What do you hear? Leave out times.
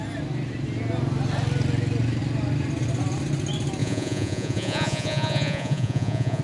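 Street noise.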